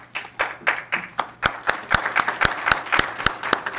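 A small group applauding, with one person's claps loud and close to a microphone, about three to four a second, from about one and a half seconds in.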